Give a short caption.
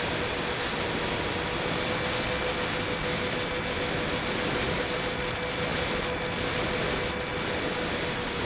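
Electric motor and propeller of a LiPo-powered radio-controlled model aircraft running steadily in flight, a constant whine with slight shifts in pitch, over a steady rush of wind across the onboard camera's microphone.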